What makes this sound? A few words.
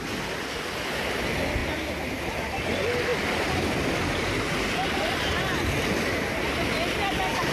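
sea waves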